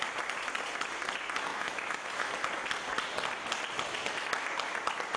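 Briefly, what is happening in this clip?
Audience applauding steadily and without a break, dense clapping from many hands.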